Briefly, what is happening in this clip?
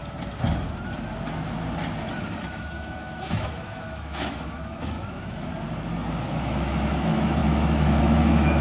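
Natural-gas automated side-loader garbage truck (McNeilus ZR) at work.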